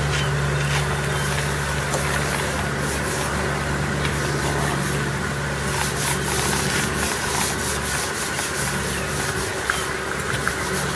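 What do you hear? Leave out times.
A steady low mechanical hum with several held tones, like an engine or motor running.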